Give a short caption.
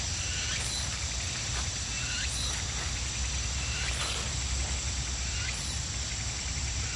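Insects chirring steadily.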